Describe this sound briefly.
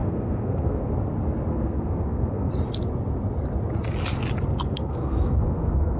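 Wind on the microphone as a steady low rumble.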